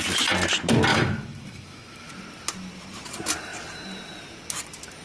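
Hands pulling a furnace control board off its sheet-metal mount: a second and a half of rattling and knocking, then a few faint scattered clicks.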